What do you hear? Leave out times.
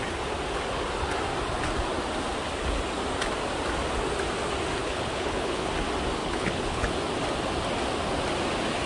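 Steady rushing of a waterfall and its creek, growing slowly louder, with a few faint footsteps on the dirt trail.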